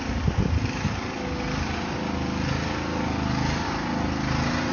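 An engine running steadily with an even hum that slowly grows louder, with a few knocks in the first second.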